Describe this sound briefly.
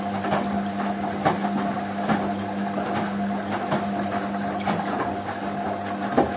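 Two front-loading washing machines, a Hotpoint Ariston and a Rainford, running their wash cycles: a steady motor hum over water sloshing, with frequent small knocks from the laundry tumbling in the drums.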